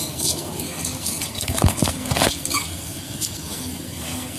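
Soaked raw rice being tipped and worked in a wire-mesh strainer to drain it: soft patter and rustle of wet grains, with a few sharp clicks about two seconds in.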